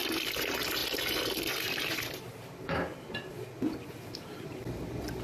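Rice poured into a large aluminium pot of broth, a splashing, pouring hiss for about two and a half seconds. Then a metal ladle stirs in the pot, with a sharp knock about two and a half seconds in and a smaller one a second later.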